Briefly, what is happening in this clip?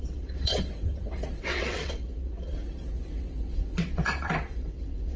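Kitchen handling sounds.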